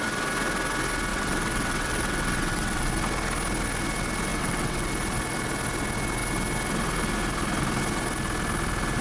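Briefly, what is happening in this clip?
Helicopter heard from inside the cabin in flight.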